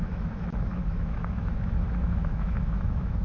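Bicycle riding along a wet crushed-limestone trail: a steady low rumble of tyres and wind on the microphone, with scattered small ticks.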